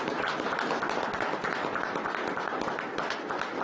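Applause after an oath of office: a few people clapping, the individual claps distinct and irregular.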